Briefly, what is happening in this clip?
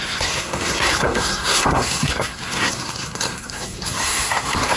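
Paper pages of a colouring book being smoothed by hand and turned.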